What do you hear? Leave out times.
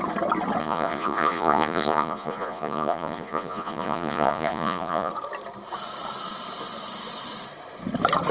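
Scuba regulator exhaust bubbles underwater, a long bubbling rush as a diver breathes out.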